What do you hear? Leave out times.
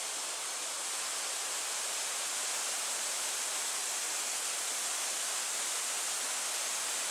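Waterfall: a steady, even rush of falling water, mostly hiss with little low rumble.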